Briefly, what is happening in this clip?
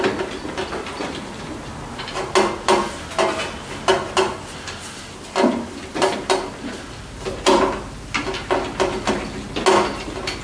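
Motorcycle exhaust pipes being wiggled and pulled apart at their slip joints, giving irregular metal clinks and knocks.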